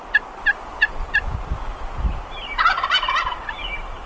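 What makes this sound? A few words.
wild turkey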